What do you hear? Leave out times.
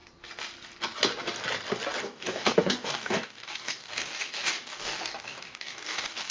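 Clear plastic packaging bag crinkling and rustling as it is handled, in uneven bursts with short pauses, along with the handling of cardboard box inserts.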